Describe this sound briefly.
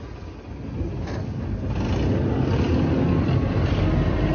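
David Brown 995 tractor's diesel engine running.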